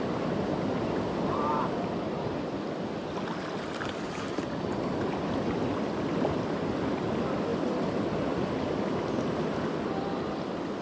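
Steady rush of a fast-flowing, muddy river, with the water splashing and swirling around legs wading through it.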